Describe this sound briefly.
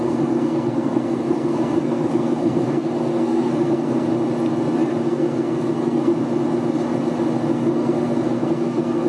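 Steady cabin drone of a Boeing 737-800 in the climb after takeoff: engine and airflow noise with a strong, even low hum and no change in pitch.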